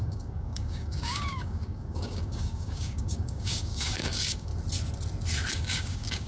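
Small pet nail clippers clicking as a kitten's claws are trimmed, with one short high kitten mew about a second in. Two louder knocks come near the end, as the kitten is handled.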